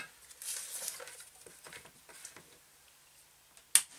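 Light handling sounds, small taps and rustles of things being moved on a workbench, then one sharp click about four seconds in as a homemade UV LED curing station is switched on.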